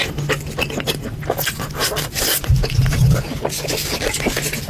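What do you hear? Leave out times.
Close-miked eating: chewing and biting into soft pastry, with many small wet mouth clicks and occasional crunches.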